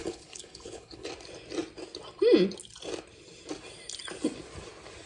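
Close-up crunching and chewing of raw red bell pepper topped with crushed Takis rolled corn chips, in many small crisp crackles. A short hummed vocal sound breaks in about two and a half seconds in.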